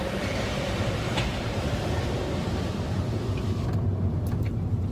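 Steady car engine and road noise heard inside the cabin, a continuous low hum. About three and a half seconds in, the higher hiss drops away while the low hum carries on.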